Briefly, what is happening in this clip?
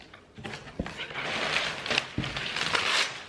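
Cardboard shipping box being unpacked.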